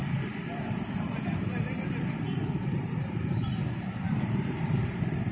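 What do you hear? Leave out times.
Many small motorcycle and scooter engines running and pulling away together in dense, slow traffic.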